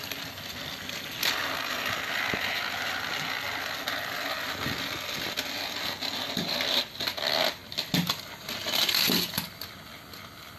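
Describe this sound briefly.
Plastic toy trains and track being handled, with scattered clicks and rattles.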